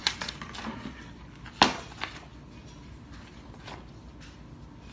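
Paper being handled: a few short rustles and sharp clicks, the loudest about two seconds in.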